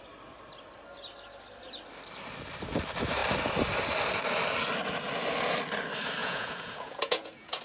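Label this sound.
bird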